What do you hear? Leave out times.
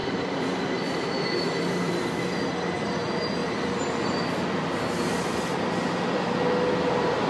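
A São Paulo Metro Line 1 train pulling into the station and braking to a stop.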